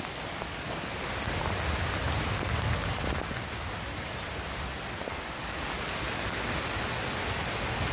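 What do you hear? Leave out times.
Steady rain falling on garden foliage and ground, an even hiss with many scattered sharp ticks of individual drops landing close by.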